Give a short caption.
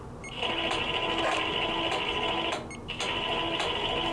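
Longarm quilting machine stitching in three runs of a steady whirring hum.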